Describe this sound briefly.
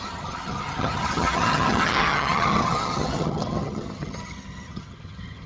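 ARRMA Mojave RC desert truck with a brushless electric motor driving fast over loose sand, its tyres spraying sand.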